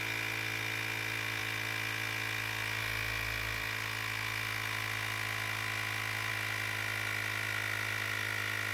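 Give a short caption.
Handheld cordless electric tire inflator's compressor running steadily as it pumps up a scooter tire, its pitch falling slightly as the pressure climbs from about 18 toward 34 psi.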